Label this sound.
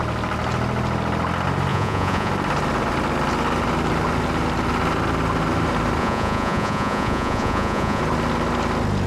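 tractor engine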